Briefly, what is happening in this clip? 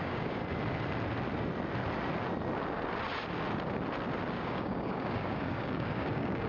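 Loud wind and airflow noise buffeting the microphone of a camera on board a foam RC FPV plane flying fast and low in strong wind.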